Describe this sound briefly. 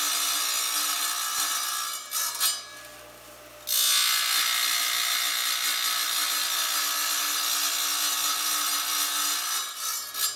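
Tabletop tile saw, its motor first running unloaded with a steady hum.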